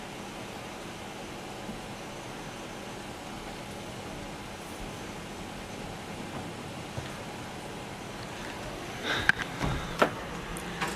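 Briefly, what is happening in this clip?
Steady low hum of a parked Ford Police Interceptor Utility SUV idling.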